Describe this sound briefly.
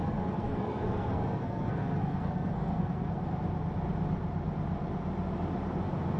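Hino PA-KR234J1 route bus's diesel engine running under way, heard from inside the cabin with road noise, its pitch shifting as the bus changes speed.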